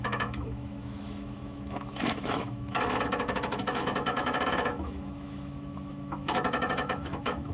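Arc welding on a broken truck bumper: four short bursts of arc crackle, the longest about two seconds, over a steady low hum.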